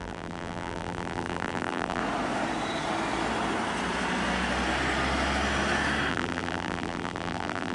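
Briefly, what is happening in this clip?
Street traffic passing: a steady noise of cars that swells and fades several times over a low rumble.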